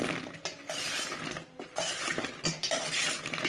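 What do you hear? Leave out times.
A metal spoon stirring and tossing fried potato pieces in a stainless steel bowl, scraping the bowl with frequent irregular clinks of spoon on steel.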